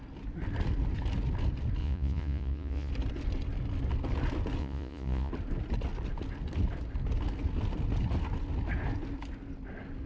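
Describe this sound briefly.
Wind buffeting a helmet-mounted camera and tyres rolling over a dry, rocky dirt trail as an enduro mountain bike descends, with frequent clicks, knocks and rattles from the bike over rocks and roots.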